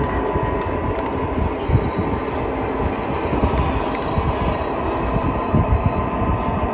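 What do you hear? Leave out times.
O scale model freight cars rolling steadily over the track on a bridge, a continuous rumble of metal wheels with a few clicks at the rail joints.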